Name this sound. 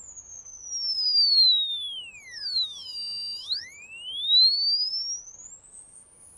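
piezo buzzer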